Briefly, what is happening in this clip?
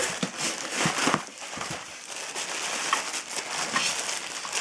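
Plastic wrapping crinkling and foam packing rubbing and scraping as parts are handled and pulled out of a box, with scattered small knocks throughout.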